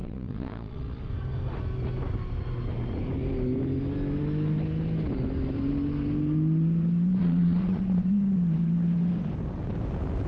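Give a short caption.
Yamaha YXZ1000R SS SE side-by-side's three-cylinder engine pulling hard, its pitch climbing and dropping again and again as it accelerates and shifts through the gears.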